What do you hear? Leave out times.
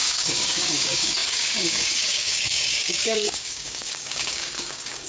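Fish koftas sizzling steadily in hot oil in a frying pan.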